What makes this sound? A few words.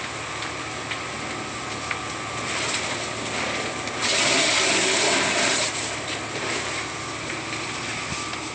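fire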